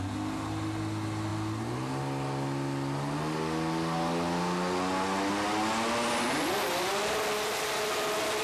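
Dragster's engine revving up through a burnout, its pitch climbing steadily with a quicker step up near the end, while the spinning rear slicks add a growing hiss of tyre noise.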